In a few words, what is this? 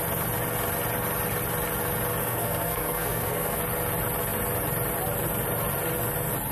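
engine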